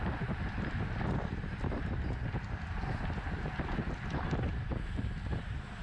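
Wind buffeting the microphone: a loud, uneven, gusty rumble with a steady hiss above it, from air rushing past at bike-racing speed.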